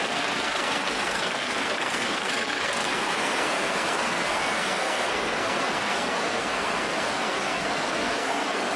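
Fish-stick factory production line running: a steady rushing noise of conveyors and packaging machinery, with a faint low hum joining near the end.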